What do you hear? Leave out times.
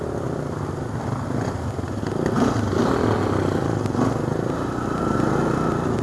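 ATV engine running at low speed on a rough trail, a low steady rumble.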